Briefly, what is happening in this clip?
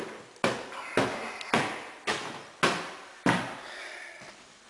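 Footsteps climbing a wooden staircase.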